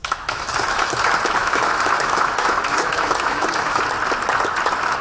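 Applause from many people clapping, starting abruptly a moment in and holding steady.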